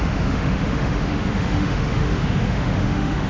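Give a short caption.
Steady low rumble with a faint held hum from the container ship Atlantic Sail's engines, carried across the water.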